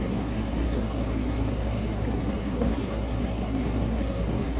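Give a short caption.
Steady low hum with an even hiss and no distinct events: kitchen background noise.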